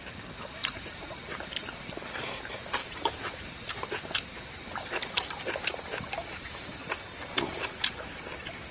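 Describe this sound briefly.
A person eating close to the microphone: chewing and lip-smacking.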